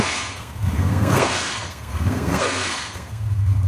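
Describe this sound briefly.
Small-block Chevy V8 with short open headers, no collectors or mufflers, running at a loud steady idle.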